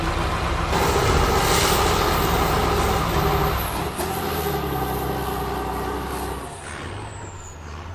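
Engine of a six-wheeled all-terrain vehicle on low-pressure tyres, running under load as it climbs out of a creek up a steep bank. It drops in level about six and a half seconds in.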